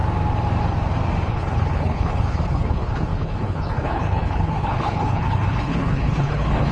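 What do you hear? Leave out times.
Yamaha YBR125 motorcycle's single-cylinder 125 cc four-stroke engine running steadily while riding, with road and traffic noise around it.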